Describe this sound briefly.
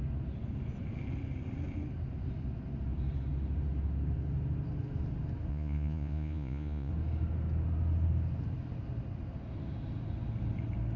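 Steady low drone of a bus engine and road noise, heard from inside a moving bus.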